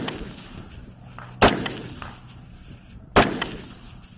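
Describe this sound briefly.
Custom AR-15 in .223 with a muzzle brake firing slow, aimed semi-automatic shots.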